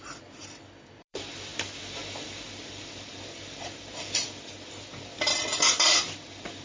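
Cleaver blade knocking and scraping on a wooden chopping board while scoring whole tilapia, with scattered knocks and a short burst of loud clattering about five and a half seconds in.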